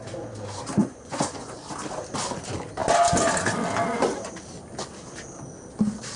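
A front door's latch and door being worked open, with clicks, clatter and handling noise. From about two-thirds of the way in, a steady high-pitched insect chorus comes in.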